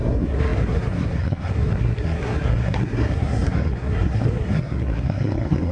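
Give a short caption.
Steady, loud rumble of wind buffeting the microphone over the noise of a vehicle cruising along the road at speed.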